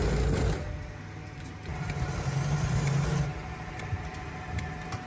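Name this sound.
workshop machine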